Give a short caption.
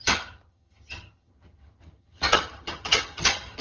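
Hands banging on wooden louvered doors.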